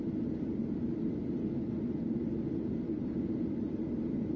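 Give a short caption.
Steady cabin drone of a Boeing 737-800 in flight, heard from a window seat: engine and airflow noise, deep and even.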